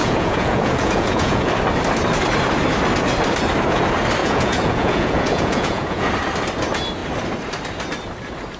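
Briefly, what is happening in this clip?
A train crossing a railway bridge.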